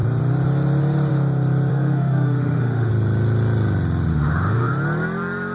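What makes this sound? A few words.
motorcycle engine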